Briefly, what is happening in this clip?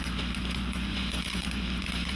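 Ground fountain firework spraying sparks and crackling stars.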